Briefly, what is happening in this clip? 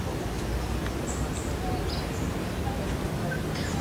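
Outdoor ambience: a steady low rumble with a few faint, short, high bird chirps scattered through it.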